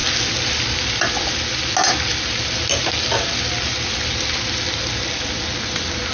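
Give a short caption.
Chicken and bell pepper strips sizzling in a nonstick skillet as they are stirred, with scattered sharp clacks of the stirring utensil knocking against the pan.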